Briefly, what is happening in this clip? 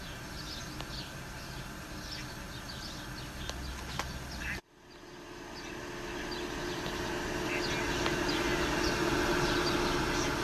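Outdoor ambience: birds chirping in many short, high calls over a steady low hum.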